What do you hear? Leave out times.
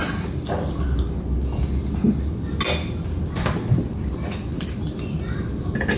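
Eating at close range: fingers pulling apart chicken meat and chewing.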